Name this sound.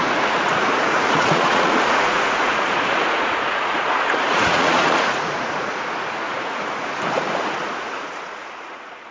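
waves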